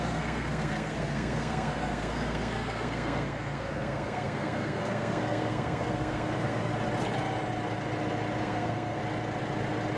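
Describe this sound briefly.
Tractor engine running steadily.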